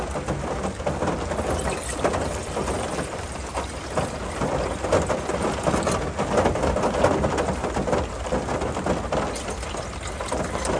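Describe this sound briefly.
Water glugging and splashing as it is poured from an upturned plastic bottle into a small metal camping cook pot, steadily throughout.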